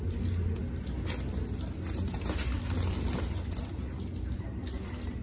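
A white cloth bag rustling as it is shaken and handled to tip budgies out of it, with scattered short rustles over a steady low rumble.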